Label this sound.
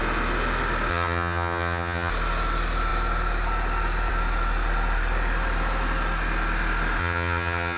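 car engine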